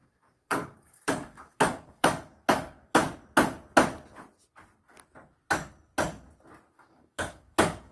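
A run of sharp, evenly spaced knocks like blows of a hand tool, about two a second, each briefly ringing out. The run breaks off twice, once a little before the middle and once near the end.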